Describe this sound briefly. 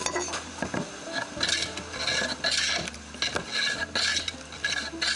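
A few knocks.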